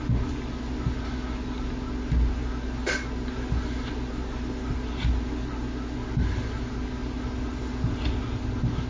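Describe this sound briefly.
Plastic spatula stirring liquid in a plastic measuring jug, with a few soft knocks as it taps the jug's sides, over a steady low hum.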